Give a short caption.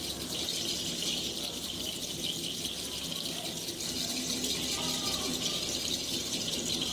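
Steady hiss of a hushed hall full of people, with faint voices now and then.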